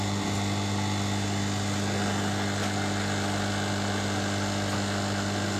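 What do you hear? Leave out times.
Hot-air rework station blowing steadily, a constant airflow hiss with a strong hum, as it heats the digitizer FPC connector on an iPad mini logic board.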